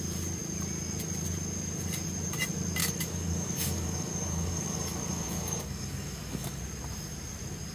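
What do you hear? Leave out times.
A mason's trowel tapping and scraping on mortar and concrete blocks while a block is laid.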